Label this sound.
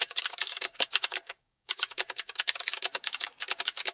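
keyboard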